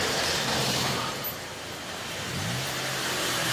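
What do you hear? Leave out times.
Street traffic: a car passes.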